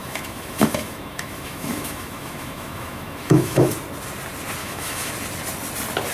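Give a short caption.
Metal tin can being handled and opened.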